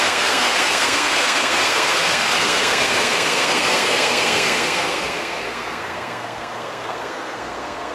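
A shinkansen bullet train rushing past alongside, heard from inside another train: a loud, even rushing hiss that swells in, holds, and fades away about four and a half seconds in, leaving the lower steady hum of the carriage.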